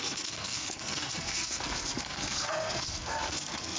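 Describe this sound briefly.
Quick clicking and scraping on asphalt from a small dog walking in a cardboard tank costume.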